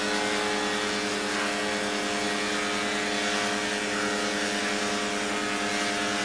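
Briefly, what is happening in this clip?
Four-sided planer running loud and steady with a deep hum of stacked tones.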